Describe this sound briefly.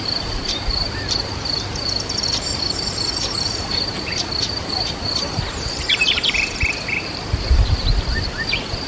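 A cricket trilling steadily in a high, finely pulsed tone, with scattered short bird calls.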